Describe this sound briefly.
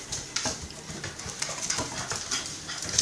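Six-week-old puppies play-fighting, with small puppy yips and growls and their claws scrabbling and clicking on the wooden floor.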